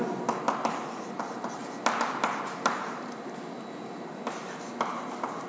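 Chalk writing on a blackboard: short scratchy strokes broken by small taps as the chalk meets the board.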